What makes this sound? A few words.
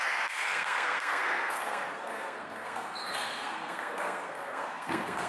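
table tennis ball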